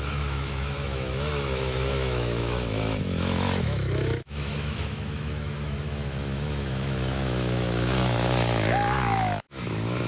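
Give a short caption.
Dirt bike engines revving hard under load, the pitch surging and dropping as the bikes labour up a steep hill climb.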